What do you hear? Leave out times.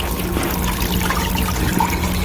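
Water trickling and dripping into a planted fish tank, with a faint steady hum underneath.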